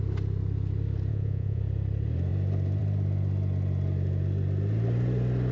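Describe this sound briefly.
Can-Am Ryker Rally's 900 ACE three-cylinder engine idling steadily.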